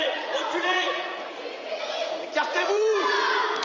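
Several high voices shouting and calling out across an indoor sports hall, with one long rising-and-falling call about three seconds in.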